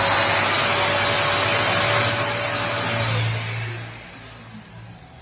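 Yokiji KS-01-150-50 brushless electric random orbital sander running free, with a Kärcher vacuum drawing air through the long extraction hose attached to it: a steady rushing noise with a faint steady whine. A little over halfway through it is switched off and winds down over about a second.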